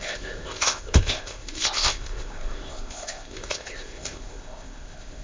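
Trading card pack being torn open and crinkled, with a thump shortly before the longest tear about two seconds in. Quieter handling of the cards follows.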